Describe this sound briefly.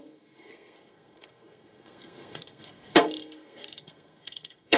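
Socket wrench tightening two bolts inside a tractor's hydraulic quadrant housing.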